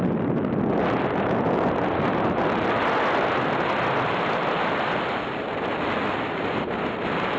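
Steady, loud wind rush buffeting the onboard camera's microphone of a radio-controlled model plane in flight.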